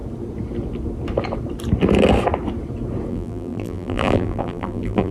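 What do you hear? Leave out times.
A man's faint breathing and sniffling through a runny nose.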